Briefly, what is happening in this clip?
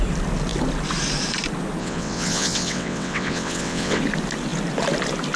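A hooked small wild brown trout splashing at the surface as it is played in and netted, in short bursts of splashing over the soft hiss of a shallow stream.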